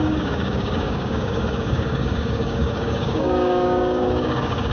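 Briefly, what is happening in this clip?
Freight train passing: the diesel locomotive's multi-tone horn sounds a long blast, a short one and a final long one.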